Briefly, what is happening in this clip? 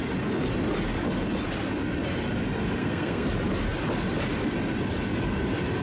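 Empty tank cars of a freight train rolling past close by: a steady rumble of steel wheels on the rails, with scattered clicks as the wheelsets pass over rail joints.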